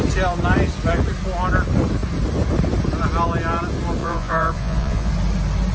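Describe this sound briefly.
A Ford 400 cubic-inch V8 with dual Flowmaster exhaust idling steadily.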